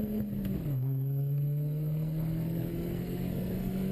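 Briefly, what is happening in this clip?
A 2003 VW GTI's 1.8-litre turbocharged four-cylinder, heard from inside the cabin through a 3-inch Tsudo turboback exhaust.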